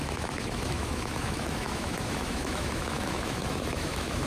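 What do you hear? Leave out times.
Rain falling on a tent's fabric, heard from inside the tent.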